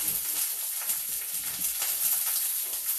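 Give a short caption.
Vegetables sizzling in a frying pan with a steady hiss, while a knife cuts a red bell pepper on a cutting board, giving a few sharp knocks.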